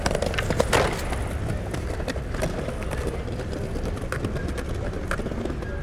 Créteil, France - Créteil Skaters
Skateboarders and roller-bladers practising outside the Mairie de Créteil; something straight out of Tativille.